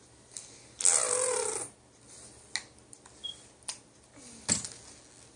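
Plastic squeeze bottle of strawberry syrup squirting and sputtering for about a second, starting about a second in, followed by a few sharp clicks and knocks, the loudest about four and a half seconds in.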